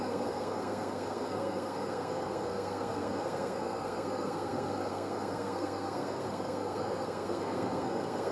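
Steady room noise: an even hum and hiss, with nothing else standing out.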